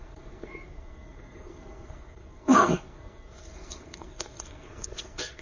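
A person coughs once, short and loud, about two and a half seconds in. Faint rustling and a few small clicks follow as people shift about in the brush.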